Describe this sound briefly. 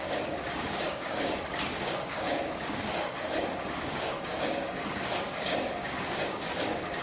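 HR-602 automatic double-end wire crimping machine running, its mechanism clacking in a fast, even rhythm over a steady mechanical hum.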